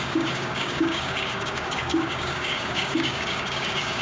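Plastic brush stirring and scraping wet black clay paste in a small plastic pot, with a short soft knock about once a second as the brush strikes the pot.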